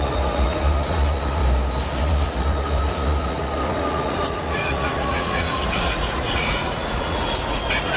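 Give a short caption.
CSX SD60 diesel locomotives passing slowly, engines rumbling.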